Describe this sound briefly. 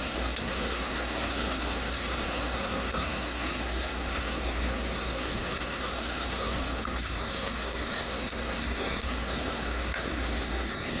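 Salmon patties frying in hot oil in a skillet: a steady sizzle with a few scattered pops.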